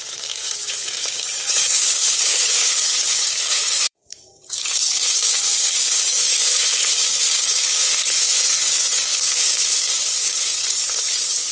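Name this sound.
frying food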